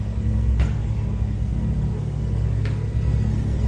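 Garbage truck's engine running with a steady low rumble, with two short sharp knocks about two seconds apart.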